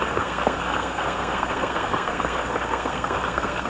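Studio audience applauding, a steady dense clatter of many hands clapping.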